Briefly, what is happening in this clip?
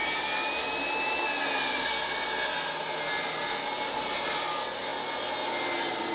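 RIDGID R45171 compact table saw with a 15-amp motor running while a pine 2x4 is ripped lengthwise along the fence. The blade cuts steadily through the wood, and its whine dips and recovers in pitch several times as the board is fed.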